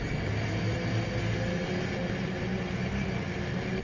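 Sea-Doo GTX-S 155 personal watercraft's Rotax 1503 three-cylinder four-stroke engine idling steadily. It is being run out of the water with no flushing hose hooked up.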